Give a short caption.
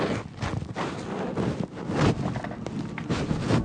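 Irregular scuffing and knocking as a large propeller is worked by hand off its tapered propeller shaft.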